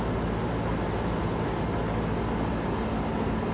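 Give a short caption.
Cabin sound of a Cessna 172S in flight: its 180 hp four-cylinder engine and propeller running steadily under wind noise.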